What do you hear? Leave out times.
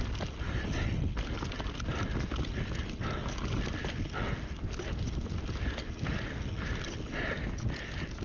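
Enduro mountain bike descending a dirt forest trail at speed: tyres, frame and chain rattling and knocking over roots and ruts, with repeated short bursts of the rear hub's freewheel ratchet buzzing while coasting. A steady rumble of wind on the microphone runs underneath.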